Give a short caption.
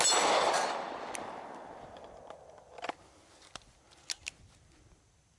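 Three shots from a Glock-pattern pistol at a steel target.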